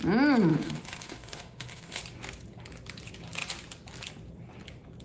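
A hummed, approving "mmm" that rises and then falls in pitch about half a second in, followed by on-and-off crinkling of plastic snack packaging.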